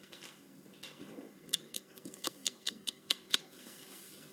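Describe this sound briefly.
Baby marmoset giving a string of short, high-pitched squeaks and clicks.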